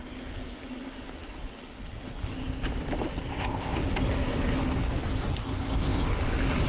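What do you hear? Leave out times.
Mountain bike descending a dirt trail at speed: wind rushing over the camera microphone, tyres on dirt, and scattered knocks and clatter from the bike over bumps.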